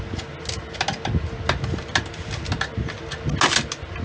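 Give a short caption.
Irregular clicks and knocks of a plastic LCD monitor housing being handled and turned over on a wooden workbench, with a faint steady hum underneath.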